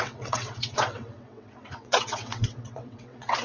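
Fabric bag rustling in short, irregular bursts as a hand rummages inside it, over a faint steady hum.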